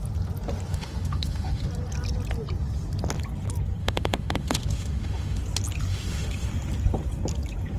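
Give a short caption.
Nylon gill net rustling and clicking as fish are picked out of it by hand in a wooden boat, over a steady low rumble.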